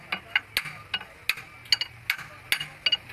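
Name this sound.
hammer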